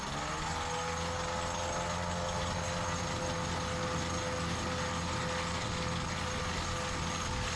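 Electric sheet winch hauling in the genoa sheet. After a click, the motor runs up to a steady pitch and keeps running under load, with a low hum beneath, stopping near the end.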